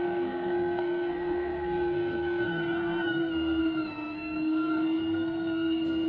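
Electric meat grinder running steadily while mincing vegetables, its motor giving a steady whine. The pitch sags slightly about halfway through as the motor takes more load.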